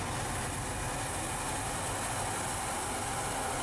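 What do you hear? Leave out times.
Boeing 737's twin jet engines running at low taxi power.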